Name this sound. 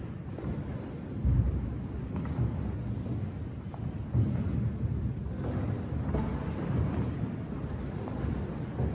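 footsteps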